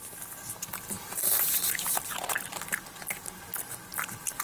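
Pug licking and chewing a small treat: scattered small clicks and smacks of its mouth and teeth, with a short breathy hiss about one and a half seconds in.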